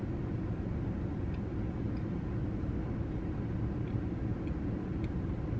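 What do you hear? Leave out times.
Steady low rumble of a stationary car's running engine, heard from inside the cabin, with a few faint clicks from hands handling a food wrapper.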